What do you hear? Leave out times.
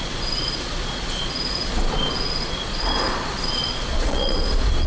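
Designed fantasy forest ambience.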